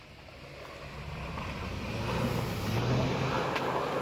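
Jeep Cherokee XJ on 33-inch tyres driving through deep standing water, its engine running steadily and growing louder as it approaches. From about halfway in, water splashing and sloshing off the wheels joins the engine.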